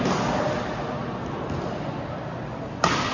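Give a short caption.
Badminton rally: a racket strikes the shuttlecock several times with sharp cracks.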